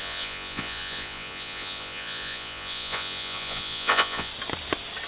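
A steady high-pitched chorus of insects in the grass, with a single sharp metallic clink about three and a half seconds in as a steel frying pan is set down on a small camp stove, and a few faint light knocks around it.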